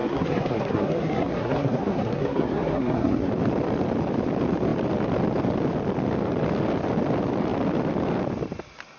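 Blower of an Incinolet incinerating toilet running, a steady rush of air at its duct opening. It drops away suddenly about eight and a half seconds in.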